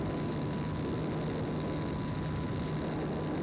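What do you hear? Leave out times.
Onboard sound of a Trojan T-28 RC plane's electric motor and propeller running under power, a high whine that steps slightly down in pitch.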